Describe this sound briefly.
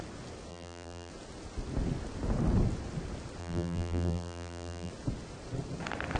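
Heavy rain pouring with thunder.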